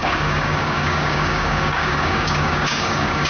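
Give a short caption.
Spiral dough mixer running with a steady low hum as its hook turns flour in the steel bowl, with several short metallic clatters.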